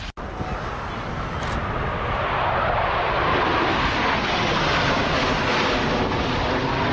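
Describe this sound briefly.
Airplanes flying low overhead.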